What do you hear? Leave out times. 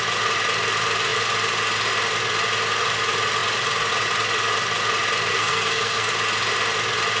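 A faint, steady hum that stays the same throughout, with no separate knocks or steps standing out.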